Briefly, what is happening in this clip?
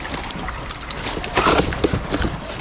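Footsteps and handling knocks as a person gets up and walks across wooden deck boards with a pool brush on a telescopic pole, with irregular taps and thumps over a steady low rumble.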